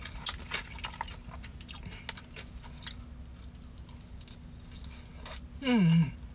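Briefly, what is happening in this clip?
Close-up eating of fried chicken with chopsticks: chewing with many small scattered clicks and crackles, the plastic takeout tray rustling.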